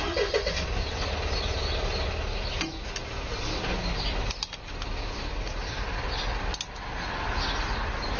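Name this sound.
utensils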